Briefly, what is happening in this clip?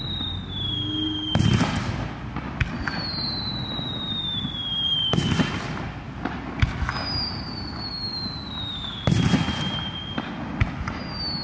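Aerial fireworks shells fired one after another.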